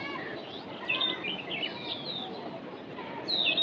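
Several birds chirping, many short chirps overlapping, with a slightly louder run of chirps near the end.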